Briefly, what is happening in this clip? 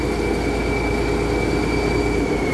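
Rice combine harvester's diesel engine running steadily, a high steady whine over its lower drone.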